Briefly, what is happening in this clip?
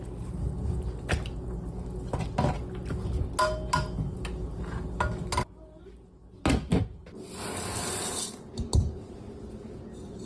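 Metal tongs click sharply against a stainless steel pan as chicken pieces are turned in their juices. After a pause, tap water runs in several bursts while uncooked rice is washed by hand in a rice cooker's inner pot.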